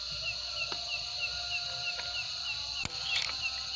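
A single sharp shot from a PCP air rifle about three seconds in, the loudest sound, with a brief fainter rattle just after it. Night insects chirp steadily throughout, about four chirps a second.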